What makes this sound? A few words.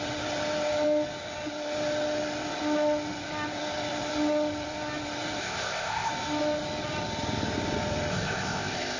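CNC router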